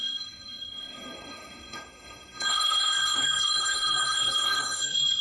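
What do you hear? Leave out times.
Smartphone ringtone for an incoming call.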